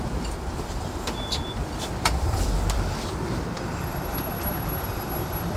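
Road traffic rumbling steadily, heard from the top deck of a tram stopped at a stop, with a car driving past. A single sharp click about two seconds in.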